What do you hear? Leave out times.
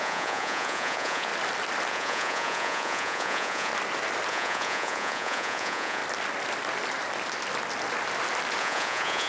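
Large audience applauding steadily.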